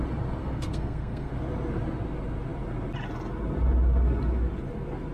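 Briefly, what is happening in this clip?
Liebherr LTM1300-6.2 all-terrain crane driving slowly, heard from inside the cab as a steady low engine and road rumble.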